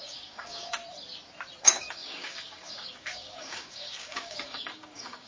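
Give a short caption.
Mechanical clicks and clunks from a Pioneer CT-F900 cassette deck's transport and eject mechanism as a tape is taken out and another cassette loaded.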